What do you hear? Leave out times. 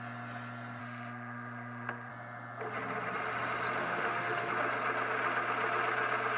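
Wen floor drill press motor running with a steady hum.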